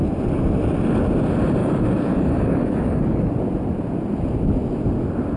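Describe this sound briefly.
Small surf breaking and washing up a sandy beach, with wind rumbling on the microphone.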